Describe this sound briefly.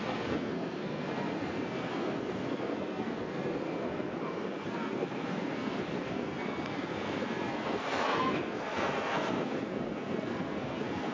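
Small waves breaking and washing up a shallow sandy beach, with wind buffeting the microphone.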